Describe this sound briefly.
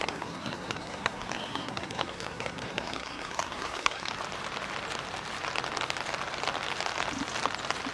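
Steady rain falling on wet pavement and standing floodwater, a dense patter of small drop ticks.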